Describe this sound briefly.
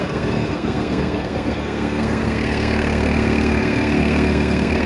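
Small engine of a handlebar-steered ride-on vehicle running as it travels along, its note wavering with speed.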